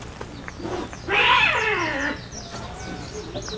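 A cat meowing once, a loud raspy meow that falls in pitch, about a second in, with small birds chirping in the background.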